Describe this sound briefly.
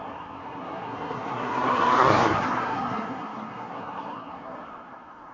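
A 2022 Mazda MX-5 roadster with a 1.5-litre four-cylinder engine drives past.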